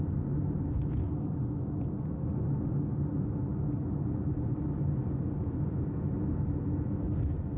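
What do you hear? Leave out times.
Steady low rumble of road and engine noise heard from inside a moving vehicle travelling at speed.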